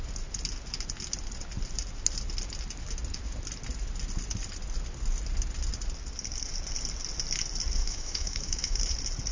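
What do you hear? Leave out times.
Underwater ambience picked up by a camera in its waterproof housing: a constant crackle of tiny clicks and hiss over a low rumble.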